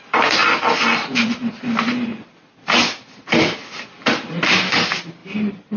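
Paper rustling and sharp taps on a tabletop as a toddler's hand slaps and shuffles sheets of paper while she holds a pen: rustling in the first half, then a few separate taps, two close together near the end.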